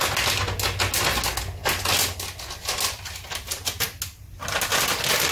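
Plastic bag of cheese crinkling and rustling as the cheese is shaken out, in quick irregular crackles with a brief lull about four seconds in.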